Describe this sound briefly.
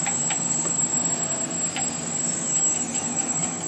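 A homemade quadcopter's four electric motors and propellers start up suddenly and run as a steady buzzing whine.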